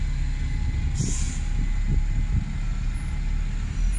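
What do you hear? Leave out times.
Diesel buses idling close by.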